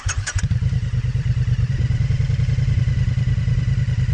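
Motorcycle engine: a few sharp clatters in the first half second, then the engine runs steadily with a fast, even pulsing beat.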